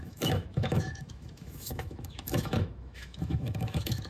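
Hand pop-rivet gun being squeezed stroke by stroke, setting a rivet through a plastic rod-holder flange into an aluminium boat: a few sharp metallic clicks, the loudest near two and a half seconds in.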